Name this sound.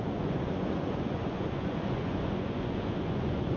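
ocean waves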